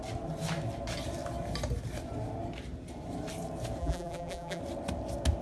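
Household refrigerator running close by: a steady hum of a few level tones, with faint scattered clicks over it. The owner calls it the weird noise her refrigerator makes.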